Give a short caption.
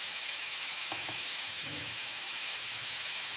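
Grated onion and garlic sizzling in oil in a hot grill pan, a steady hiss.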